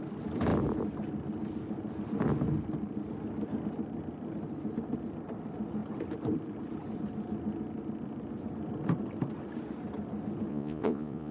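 Small boat's outboard motor running steadily, with wind and water noise and a few short knocks as the line is handled over the side.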